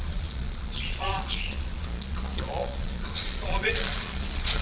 Nangan Township, Taiwan - In the playground
In the playground, Many soldiers are doing sports